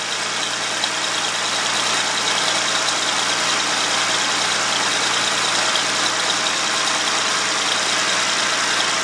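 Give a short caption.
Oliver 1650's Waukesha six-cylinder diesel engine running at idle, freshly started on ether after its injection lines were bled.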